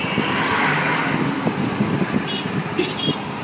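Busy street traffic heard from a car window: engines and road noise from passing motorcycles, cars and auto-rickshaws, with a vehicle swishing past about half a second in and a few short high beeps, likely horns, about two and a half seconds in.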